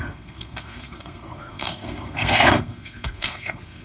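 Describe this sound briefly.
Tape being handled and re-stuck.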